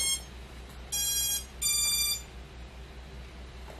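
Racing quadcopter's motors beeping their ESC start-up tones as a LiPo battery is plugged in: a short beep at the start, then two longer beeps about a second apart, the second higher.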